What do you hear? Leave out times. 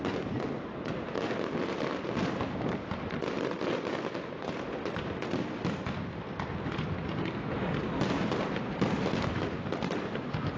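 Aerial fireworks shells bursting in a dense, unbroken barrage.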